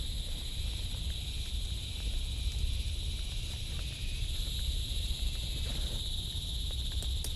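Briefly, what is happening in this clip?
A steady, high chorus of insects, with a few sharp clicks and light rustling from tent poles and tent fabric being handled.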